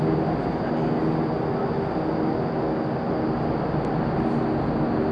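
Vertical wind tunnel running at flying speed: a steady rush of air with a constant hum of fan tones underneath.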